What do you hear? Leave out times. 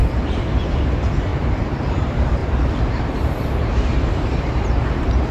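Steady outdoor background noise, a low rumble without any distinct event.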